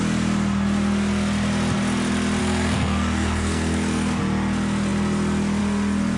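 Pressure washer running steadily, a constant motor hum under the hiss of water spray on the wooden trailer deck.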